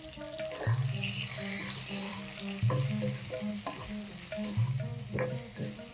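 Stuffed small brinjals frying and sizzling in hot oil in a pan, stirred and turned with a wooden spatula, with a few knocks of the spatula against the pan.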